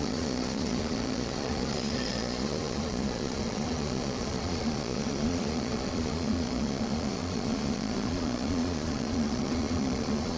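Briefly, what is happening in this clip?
Hyundai crawler excavator's diesel engine running at a steady pitch while the machine swings a concrete bucket slung from its arm.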